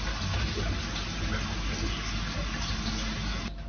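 Kitchen tap running in a steady stream, shut off suddenly shortly before the end.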